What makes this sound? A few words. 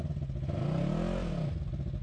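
UTV engine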